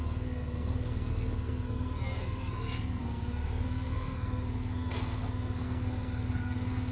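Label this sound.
forklift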